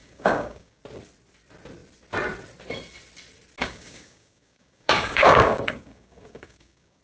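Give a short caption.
Pool balls knocking during play: a string of separate sharp knocks.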